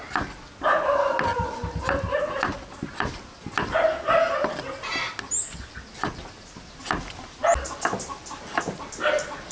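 Kitchen knife chopping green papaya on a wooden chopping board: sharp knocks, about one or two a second. Between the chops, an animal gives several drawn-out calls that fall slightly in pitch.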